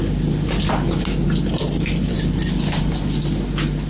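Beef cooking in a yogurt and onion mixture in a pot, stirred with a wooden spoon: a few scattered, separate wet pops and clicks over a faint steady low hum.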